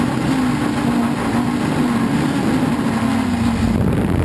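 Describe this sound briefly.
Helimax Form 500 quadcopter's electric motors and propellers buzzing steadily in flight, heard from a camera mounted on the craft.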